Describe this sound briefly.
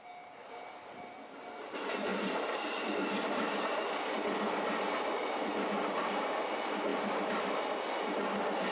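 Japanese level-crossing warning bell ringing repeatedly.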